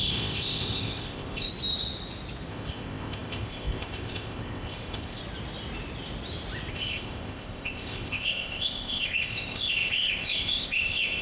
Soundscapes > Nature
20250418 12h00-15h00 - Gergueil forest chemin de boeuf
field-recording, Rural, country-side, Zoom-H2N, nature, forret, ambiance, France, spring, Cote-dor, H2N, 2025, Bourgogne-Franche-Comte, MS, 21410, windless, ambience, Mid-side, April, Forest, birds, Gergueil